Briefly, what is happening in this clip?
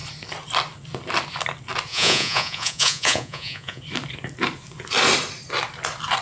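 A person chewing microwaved broccoli close to the microphone: a steady run of small crunches and wet mouth clicks, with a few louder crunches.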